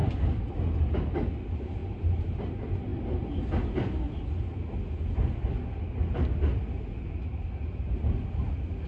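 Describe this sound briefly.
JR Yamanote Line E235-series electric train running slowly into the station, heard from inside the front car: a steady low rumble with irregular clicks of the wheels over rail joints and points.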